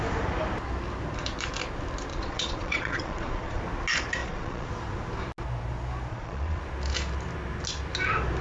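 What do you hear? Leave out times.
Eggs being cracked against a glass bowl, heard as a scatter of faint, sharp clicks and cracks of shell.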